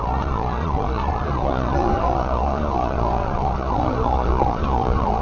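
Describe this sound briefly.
A siren warbling in fast, repeating rising-and-falling sweeps over the low rumble of a marching crowd and road traffic.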